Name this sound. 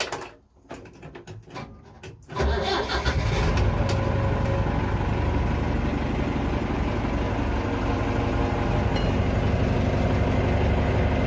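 engine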